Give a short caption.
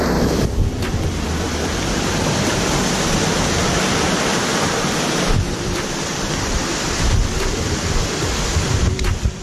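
Steady rushing noise of creek water running over rocks, with low wind rumble on the microphone.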